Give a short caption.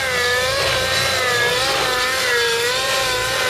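Outrage Velocity 50 radio-controlled helicopter in aerobatic flight.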